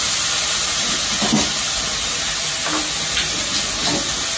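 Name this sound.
frying food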